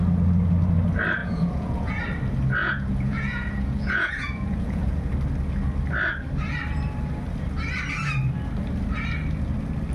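Toco toucan giving short, harsh calls, about nine of them at irregular intervals, over a steady low hum.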